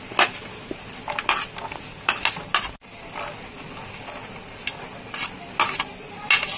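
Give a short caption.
A spoon and plate clinking and scraping against a glass mixing bowl as chopped vegetables are scraped in and the batter is stirred. The clicks and knocks are scattered and irregular.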